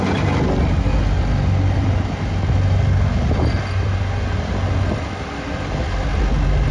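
Valtra tractor running while its front-mounted set of three hydraulic vibrating plate compactors shakes against a gravel track to compact it: a loud, steady low hum under a dense rattle of the plates and gravel.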